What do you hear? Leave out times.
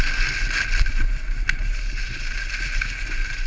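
Wind rushing over an action camera's microphone during fast skiing, with a low rumble.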